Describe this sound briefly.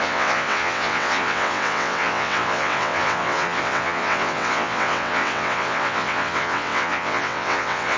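Audience applauding.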